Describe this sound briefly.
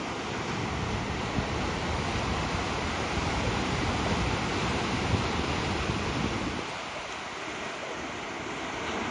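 Ocean surf breaking and washing in, with wind buffeting the microphone.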